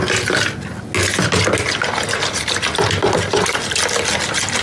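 A metal spoon stirring milk, warm water and dry yeast in a plastic bowl to dissolve the yeast, with repeated clicks and scrapes of the spoon against the bowl and some light sloshing. The sharpest click comes about a second in.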